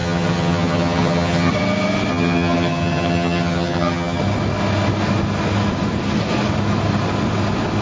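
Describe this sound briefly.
Motorcycle engine heard from the rider's seat while riding.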